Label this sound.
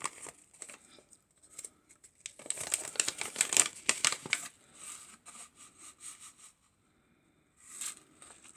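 seed packet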